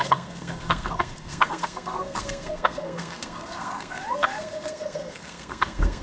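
Chickens clucking steadily, with a few higher rising calls in the middle and many short sharp clicks scattered through.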